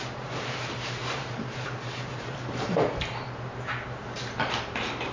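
Crisp crackling of fried croaker fish being pulled apart by hand: a run of short, sharp crunchy snaps, the loudest about two and a half seconds in, over a steady low hum.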